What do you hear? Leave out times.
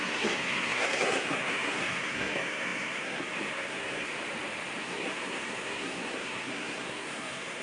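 Steady rushing of water at the fish tanks.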